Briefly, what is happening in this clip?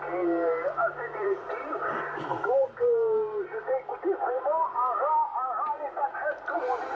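Single-sideband voice traffic from distant stations on the 27 MHz CB band, heard through a Yaesu FT-450 transceiver's speaker: thin, narrow-band voices talking without a break.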